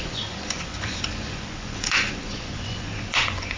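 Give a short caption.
Scattered sharp plastic clicks and snaps.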